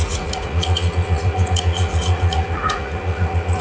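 Bristle brush scrubbing the metal slide of a Walther .22 pistol with light pressure: a run of short scratchy strokes over a steady low hum.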